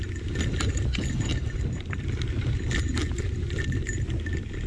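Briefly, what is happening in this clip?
Mountain bike rolling fast downhill over dirt and rock: wind buffets the handlebar-mounted microphone in a steady low rumble, while the tyres crunch and the bike's parts rattle and clack over bumps.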